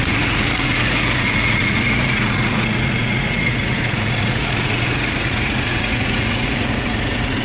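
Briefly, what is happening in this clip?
A car's engine idling as the car creeps over small objects, with sharp cracks and snaps as hard plastic toys and plastic tubes of wooden toothpicks break under the tyre.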